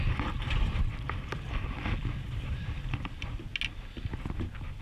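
Wind rumbling on the microphone aboard a boat at sea, with scattered light knocks and clicks and one brief sharper sound near the end.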